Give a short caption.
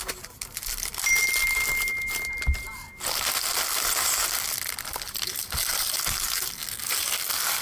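Foil trading-card pack wrapper being torn open and crinkled in the hands, with cards handled.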